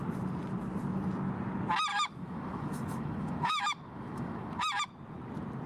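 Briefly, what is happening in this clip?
JB goose call blown in a series of short yodeled honks, each breaking sharply up in pitch and cut off abruptly.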